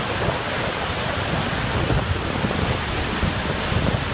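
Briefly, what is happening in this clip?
A motorcycle engine running.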